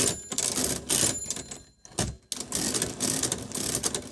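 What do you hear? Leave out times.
1920s Monroe hand-cranked mechanical calculator being cranked through a division by repeated turns of the crank. Its gears and ratchets clatter in runs of rapid clicks, broken by short pauses.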